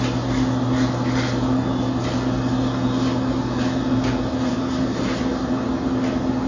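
Thick spice-and-gram-flour masala frying in a nonstick kadhai, with faint sizzling and a plastic spatula scraping through it as it is stirred. A steady low hum runs underneath.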